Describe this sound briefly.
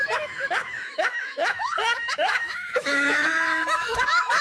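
High-pitched laughter: a quick run of short rising-and-falling laughs.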